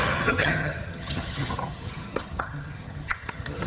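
Room noise of a panel audience in a hall, with a short cough near the start and several sharp clicks in the second half.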